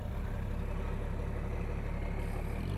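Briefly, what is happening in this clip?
Toyota 60 Series Land Cruiser winch truck's engine running under load as it climbs a steep dirt slope.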